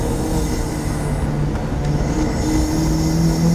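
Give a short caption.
Turbocharged Mazda MX-5 four-cylinder engine at track pace, heard from inside the open cockpit.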